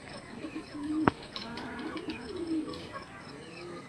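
Chickens calling with low, drawn-out clucks and scattered higher chirps, and one sharp click about a second in.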